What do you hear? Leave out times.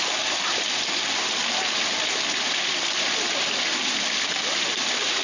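Steady rush of water, an even hiss with no pauses, with faint voices in the background.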